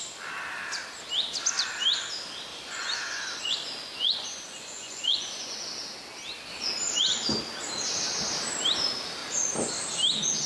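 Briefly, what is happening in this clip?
Birds chirping and singing.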